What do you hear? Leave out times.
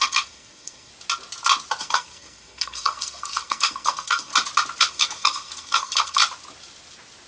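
A thermometer stirring in a beaker, clinking rapidly and rhythmically against its sides in runs with short pauses, as sodium hydroxide is dissolved in distilled water.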